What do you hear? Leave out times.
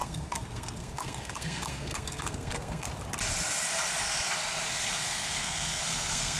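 Steam locomotive on a sugar cane train working with a steady hiss of steam and exhaust.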